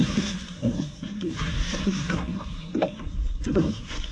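Choppy lake water slapping against an aluminium fishing boat's hull in the wind, with scattered short knocks. A steady low hum runs underneath and fades out about halfway.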